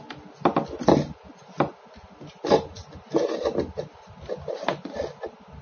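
Handling noise: a small halogen spotlight and its wires being moved about and laid on a hard tabletop, a string of irregular knocks and scrapes, the sharpest near the start and about two and a half seconds in.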